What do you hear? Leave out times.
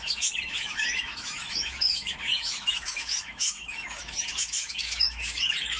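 Parrots chirping and twittering without pause, a dense run of short, high calls.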